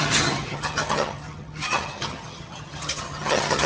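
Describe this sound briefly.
Metal clanks, knocks and rattles from an Arrowquip Q-Power squeeze chute as calves are worked through it, over a steady low hum.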